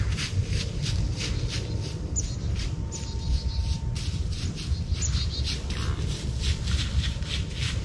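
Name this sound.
leaf rustling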